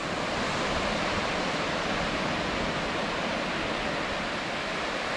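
Ocean surf breaking and washing on the shore, a steady rushing, with wind on the microphone.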